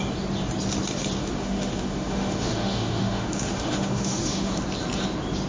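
Crispy deep-fried pork knuckle skin crackling as it is torn apart by hand and bitten into, with close-up chewing. It is a run of short, irregular crisp crackles.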